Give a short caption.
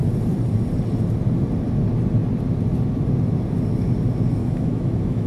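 Steady low rumble of jet engines and rushing air inside an airliner cabin on its descent to land.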